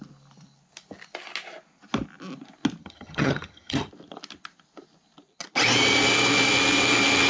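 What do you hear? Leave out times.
Small electric food chopper with a glass bowl, its lid and motor top clicked into place.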